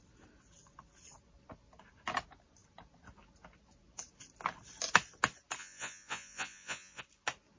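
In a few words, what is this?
plastic pots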